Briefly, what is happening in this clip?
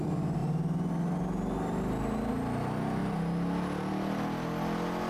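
Mustang Dark Horse's 5.0-litre V8, fitted with a prototype twin air intake, running on a chassis dyno: it builds speed at part throttle.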